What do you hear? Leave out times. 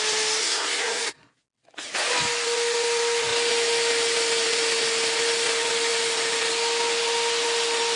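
Electric drill spinning a sanding wheel, with a steady motor whine and the hiss of the wheel rubbing the beechwood knife handle.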